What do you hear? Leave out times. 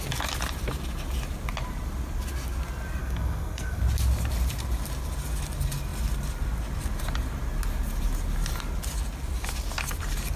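Paper crinkling and rustling as a piece of a KFC french fries paper bag is folded and creased by hand, with faint irregular crackles as the folds are pressed in.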